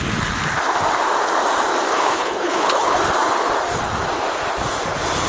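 Bicycle tyres rolling over packed snow, a steady grinding hiss, with wind buffeting the microphone.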